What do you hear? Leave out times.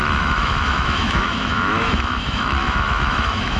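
Dirt bike engine revving up and down repeatedly as the bike is ridden, over heavy wind buffeting on the microphone.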